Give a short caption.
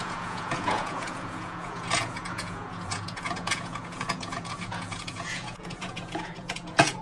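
Hand snips cutting thin sheet metal.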